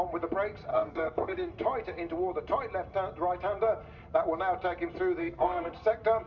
Silverstone Circuit, Towcester, UK - world superbikes 2005 ... super pole ...
world superbikes 2005 ... superpole ... one point stereo mic to sony minidisk ... plus commentary ...
5 May, 16:00